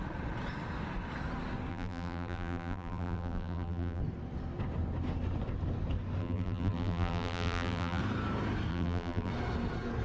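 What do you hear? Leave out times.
Wind rushing over the microphone of a camera mounted on a moving bicycle, over the noise of passing road traffic.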